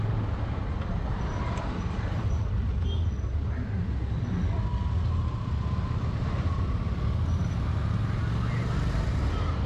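Motorcycle engine running while riding through traffic, a steady low drone whose pitch shifts a few times with the throttle, with road and traffic noise around it.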